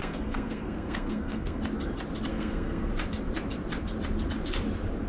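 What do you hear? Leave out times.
Grooming scissors snipping through a dog's facial fur in rapid, irregular snips while the fringe over its eyes is trimmed.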